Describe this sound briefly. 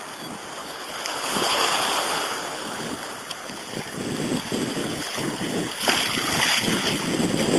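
Small waves washing in shallow water at the shore, with wind gusting on the microphone.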